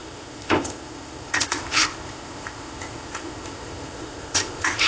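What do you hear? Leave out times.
Scattered light metallic clicks and taps of a screwdriver working the screws of an aluminium motorcycle engine cam cover.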